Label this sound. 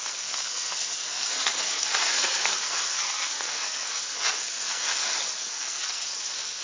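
skis on snow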